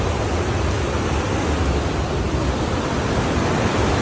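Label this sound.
waterfall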